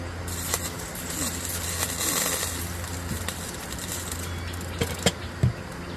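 Hot water poured from a small metal kettle into a mug, a hissing trickle for a few seconds, then the kettle set back down on the camp stove's metal grate with a couple of sharp clinks near the end. A steady low hum runs underneath.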